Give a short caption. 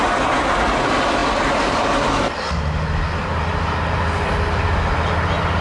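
Motor vehicle engine and road noise.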